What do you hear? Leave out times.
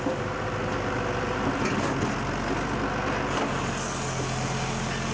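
Tractor-driven firewood processor running steadily as it works through its cutting and splitting cycle. A tone in its hum starts and stops, and a high hiss rises and falls away several times.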